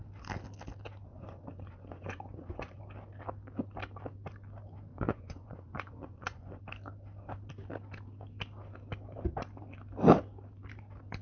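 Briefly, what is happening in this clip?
Chewing and crunching of fried fish and rice, picked up close by a clip-on microphone.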